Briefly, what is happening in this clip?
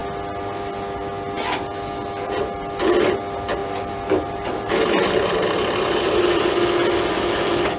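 Märklin HO model Crocodile electric locomotive running along the layout's track.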